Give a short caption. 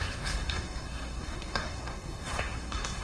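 Small ticks and scrapes of a screwdriver turning a screw tight in an airsoft M4's receiver.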